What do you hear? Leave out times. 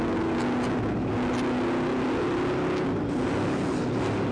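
Dirt-track race car's engine running hard under racing load, heard from inside the car, its pitch stepping up and down as the driver accelerates and lifts, with scattered sharp knocks from the car.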